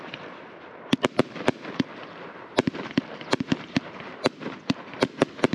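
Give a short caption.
Consumer firework cake firing a long continuous barrage.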